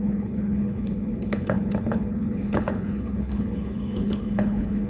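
A steady low hum, with a handful of sharp, short clicks scattered through it, bunched between about one and three seconds in and again around four seconds.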